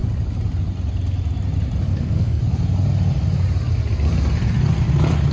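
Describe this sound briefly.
Several cruiser motorcycles running at low speed as they ride past in a group.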